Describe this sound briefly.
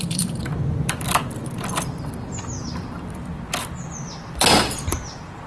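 Small birds chirping in short, falling chirps over a scatter of clicks and knocks.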